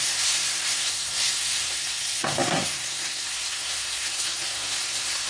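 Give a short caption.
Chicken, onion and carrot sizzling in a non-stick frying pan over a gas flame as they are stir-fried and tossed, with a few sharp knocks along the way.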